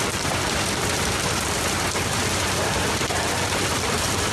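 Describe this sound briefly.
Steady rain falling during a thunderstorm, an even hiss with scattered sharper drop ticks; no thunderclap stands out.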